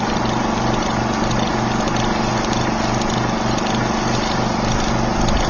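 Film projector running: a steady mechanical whir with hiss and a low, pulsing hum. It cuts in abruptly with a click and swells slightly near the end.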